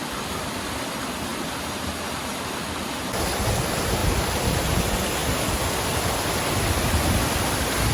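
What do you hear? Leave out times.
Waterfall cascading down a narrow rock gully.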